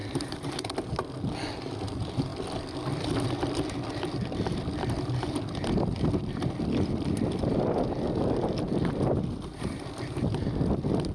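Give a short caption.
Mountain bike ridden along a dirt trail, heard from a camera on the rider: wind rushing over the microphone and tyres rolling on dirt, with frequent sharp clicks and knocks from the bike over bumps.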